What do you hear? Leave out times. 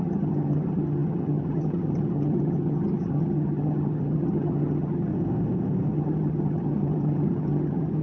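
Steady in-flight cabin drone of a Fokker 70, heard from a window seat right beside its fuselage-mounted Rolls-Royce Tay turbofan: a dense, even low rush of engine and airflow noise with a faint steady whine above it.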